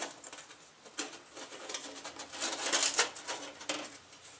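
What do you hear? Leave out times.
Small parts of a Suzuki Samurai exterior door handle and its metal bracket clicking, tapping and scraping as the springs are fitted by hand. The clicks are irregular, with a few short scrapes.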